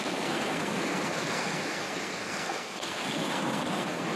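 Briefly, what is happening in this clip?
Small ocean waves washing up onto a sandy beach and draining back.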